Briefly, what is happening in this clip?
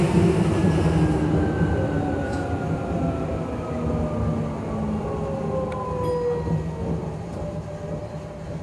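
Tokyu 8500 series electric train braking to a stop, heard from the cab.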